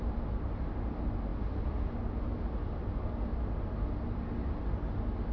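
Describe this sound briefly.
Powder-coating spray booth running: a steady, low rushing roar of the booth's air extraction, with faint hum tones, while the powder gun sprays.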